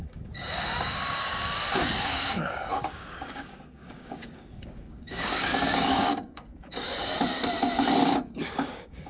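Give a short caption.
Cordless drill running in several bursts against the boat lift's overhead metal beam.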